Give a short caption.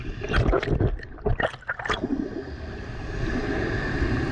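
Muffled underwater sound of water churning and bubbling around a swimmer.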